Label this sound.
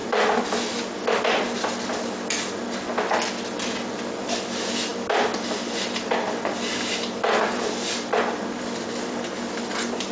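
foam board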